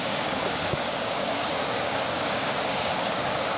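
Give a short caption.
Shiraito Falls, a wide waterfall of many thin streams spilling over a rock face, making a steady rushing sound, with three brief clicks.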